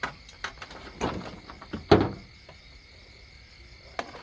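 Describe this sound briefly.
Steady night chorus of frogs and insects, with a fast pulsing trill high up. Scattered clicks and knocks of things being handled sound over it.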